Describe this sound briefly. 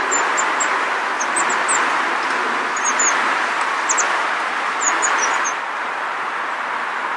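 Many short, very high, thin calls of small woodland birds, coming in clusters over a steady background hiss.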